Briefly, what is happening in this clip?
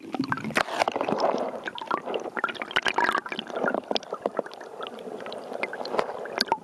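Muffled gurgling and sloshing of river water heard through a camera held underwater, with many irregular knocks and clicks.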